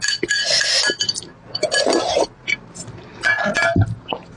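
Glass bowl clinking against the table as it is handled and set down: a string of sharp clinks with a brief glassy ring, the loudest about a second in and again near the end.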